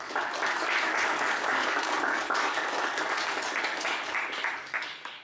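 Audience applauding: dense clapping that starts right away and dies down near the end.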